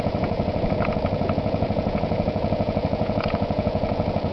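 Yamaha WR125 motorcycle's single-cylinder engine idling steadily with an even, rapid pulse.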